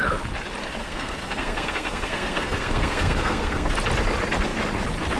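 YT Capra mountain bike riding down a dirt trail, heard from a bike-mounted action camera: tyres crackling over dirt and gravel with the bike rattling, and wind rumbling on the microphone. It gets louder about halfway through as the bike picks up speed.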